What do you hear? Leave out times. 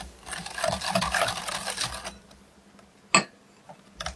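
Wire balloon whisk beating egg yolks and sugar in a glass bowl, in several bursts of rapid, wet, scratchy whisking with short pauses between. There are a few sharp taps in the gaps, and flour is whisked into the mixture later on.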